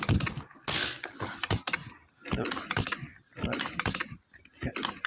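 Clicks and knocks from handling a scoped air rifle, coming in clusters about once a second, the loudest about a second in.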